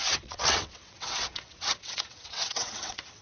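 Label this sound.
food preparation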